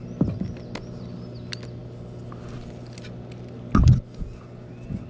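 Clicks and knocks of a fishing rod and reel being handled in a kayak, with a loud double knock about three and a half seconds in, over a steady low hum.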